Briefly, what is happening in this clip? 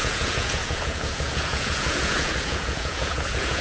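Wind buffeting the camera's microphone: a steady, fluttering low rumble with an even hiss above it.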